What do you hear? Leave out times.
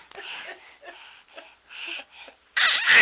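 Baby shrieking with excitement.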